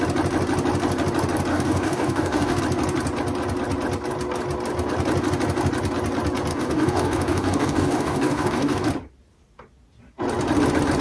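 Sewing machine running steadily, stitching a quarter-inch seam through layered quilting fabric. It stops for about a second near the end, then starts stitching again.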